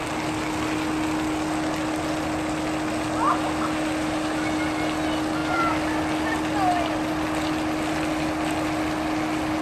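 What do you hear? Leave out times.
Steady rushing spray of splash-pad water jets under a constant low hum, with faint voices calling in the distance now and then.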